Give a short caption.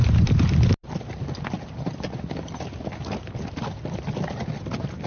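Horses' hooves clip-clopping on dirt and sand as horses trot and gallop.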